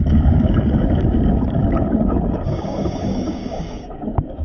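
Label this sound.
scuba regulator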